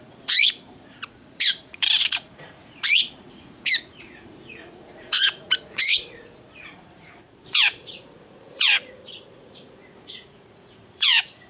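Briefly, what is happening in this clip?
Caged long-tailed shrike (cendet) calling in full voice.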